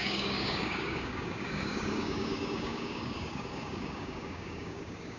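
A distant engine drone, faint and steady, that slowly fades away.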